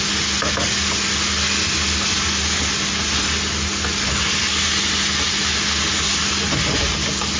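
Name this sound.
frying food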